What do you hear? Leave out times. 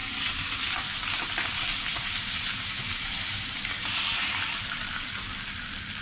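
Fish fillets sizzling in hot oil in a stainless-steel frying pan as they are lifted out with a slotted spatula.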